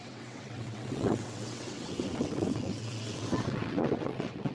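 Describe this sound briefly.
Small passenger boat's engine running with a steady hum while wind buffets the microphone in frequent gusts and water rushes past the hull.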